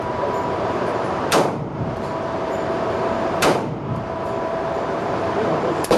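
Heizer PKO-45 .45 pistol fired three times, about two seconds apart, on an indoor range, over a steady background hum.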